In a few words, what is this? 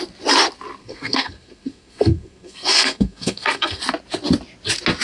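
dog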